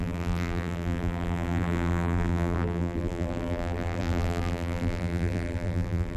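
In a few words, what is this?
traffic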